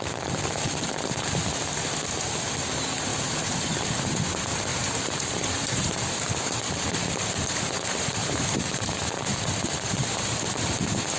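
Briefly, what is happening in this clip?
Steady rain falling on a paved lane and trees: a continuous hiss full of the ticks of single drops.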